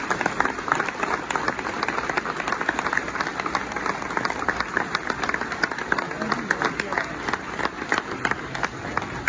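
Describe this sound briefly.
Audience applauding steadily, a dense patter of many hands with sharper, louder claps from hands close by.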